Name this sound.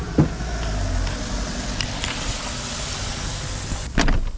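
outdoor ambience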